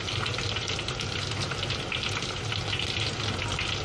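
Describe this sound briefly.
Chicken-topped bread toasts deep-frying in hot oil, a steady dense sizzle and crackle with small sharp pops.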